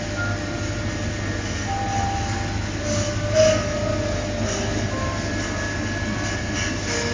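Steady low hum of refrigerated display freezers and supermarket background noise, with faint short tones scattered through it.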